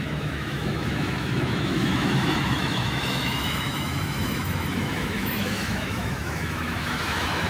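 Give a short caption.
City road traffic, with a motor vehicle's engine running close by.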